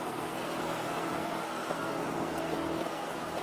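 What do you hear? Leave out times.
Small 125 cc scooter engine running steadily at cruising speed, heard from the rider's seat over wind and road noise.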